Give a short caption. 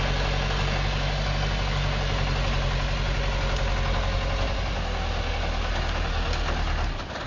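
Diesel engine of a Thaco truck overloaded with acacia logs, running steadily at low revs as the truck crawls over a rough dirt track.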